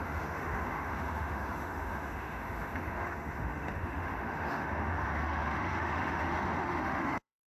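Steady outdoor road noise, with passing traffic and a low rumble, that cuts off abruptly to silence shortly before the end.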